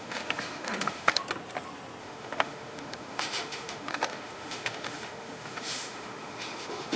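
Pastel stick making light strokes on a pastel board: soft scratching with irregular small ticks and taps.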